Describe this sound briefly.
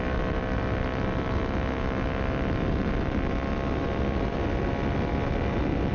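Suzuki DR-Z400SM's single-cylinder four-stroke engine through an FMF PowerCore 4 exhaust, pulling under way.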